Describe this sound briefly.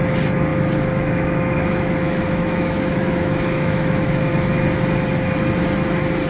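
Vertical baler's hydraulic power unit running with a steady hum and a constant whine, with a few sharp clicks and knocks from hands working at the compressed bale.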